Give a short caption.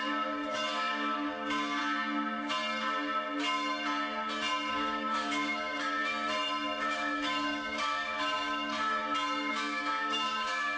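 Full peal of three swinging church bells tuned a', c'' and d'': two cast by St. Florian in 1956 and one by Böhler in 1923. Their strokes overlap continuously and unevenly over a steady low hum.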